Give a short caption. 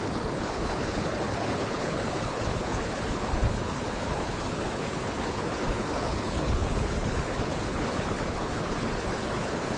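Rocky mountain stream rushing steadily, an even, unbroken noise of running water.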